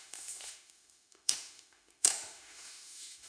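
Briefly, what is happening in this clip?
Hands pressing, squeezing and folding glossy slime with small beads mixed in.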